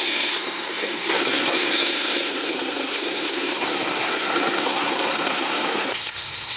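A gas torch hissing against a gear held in a lathe chuck at the start, then a metal lathe running as a cutting tool turns the spinning steel gear: a steady machining noise with a hum. The sound changes abruptly a little after six seconds.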